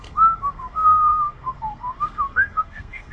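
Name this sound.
whistling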